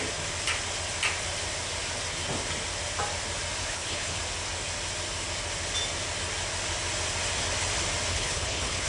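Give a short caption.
Forklift engine running steadily as it drives with a heavy load of sawn slabs.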